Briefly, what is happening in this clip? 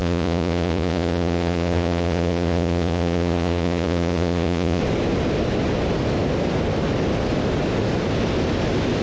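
Steady, loud rush of airflow over a camera mounted on the outside of a light aircraft in flight, blended with the drone of the aircraft's engine and propeller.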